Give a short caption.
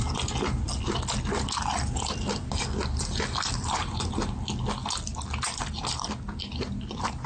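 Biting and chewing meat and skin off a boiled goat head in pepper soup, with many small clicks throughout.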